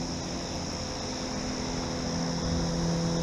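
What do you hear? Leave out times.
A boat's small motor hums steadily, its pitch stepping up or down a few times, over a constant high buzz of insects.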